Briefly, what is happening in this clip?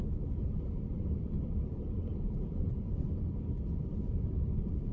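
Car cabin noise while driving.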